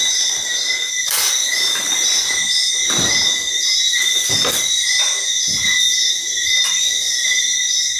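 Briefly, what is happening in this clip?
Steady night chorus of crickets chirping, with scattered footsteps and short knocks as someone walks over a floor strewn with papers and debris.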